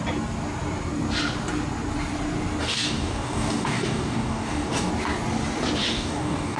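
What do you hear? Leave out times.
A few faint metallic clicks and scrapes, spread out, as a silver bar is handled and fed through a hand-cranked wire rolling mill, over a faint steady hum.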